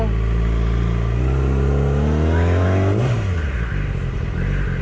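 Sport motorcycle engine accelerating: its note rises for about two seconds, drops suddenly a little past halfway, and then runs steady at a lower pitch.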